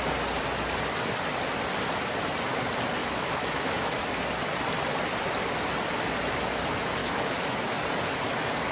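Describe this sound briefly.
Creek water running steadily, an even rushing with no breaks.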